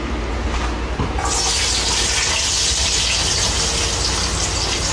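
Chopped onion going into hot cooking oil in a pot: a light knock about a second in, then a sizzle that starts suddenly and eases off slightly toward the end.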